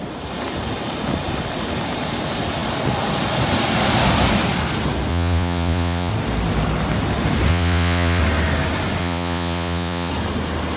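Traffic on a rain-wet road: a steady tyre hiss that swells as a vehicle passes about three and a half seconds in, then eases, with a low rumble underneath through the second half.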